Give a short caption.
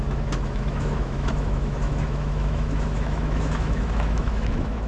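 A vehicle engine running steadily under a rush of road and wind noise, its pitch drifting up and down a few times as the speed changes.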